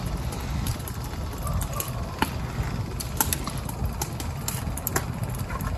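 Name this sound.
clicks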